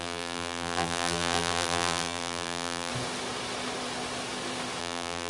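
Beef cubes and chopped onion sizzling in a hot stainless steel pan as they sear and brown, a steady frying hiss that swells briefly about half a second in.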